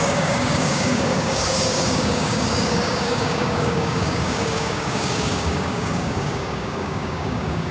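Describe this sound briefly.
Metro train pulling into a station, its running noise loud and its motor whine falling slowly in pitch as it slows.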